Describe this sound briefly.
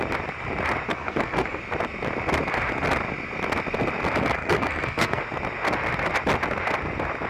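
Steady wind buffeting and crackle on a motorcycle-mounted camera's microphone at road speed on a Derbi Terra Adventure, with the bike's engine and tyre noise running beneath.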